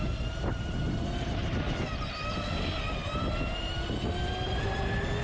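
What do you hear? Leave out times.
Go-kart's motor heard from on board.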